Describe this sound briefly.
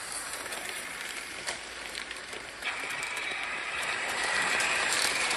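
Märklin model freight train running on the layout track: container wagons' wheels rolling with occasional sharp clicks.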